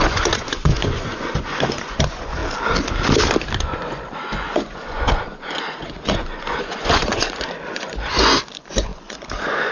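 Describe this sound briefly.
Heavy panting of a lineman climbing a wooden utility pole on spurs and harness, with irregular knocks and clicks of the climbing gear against the pole.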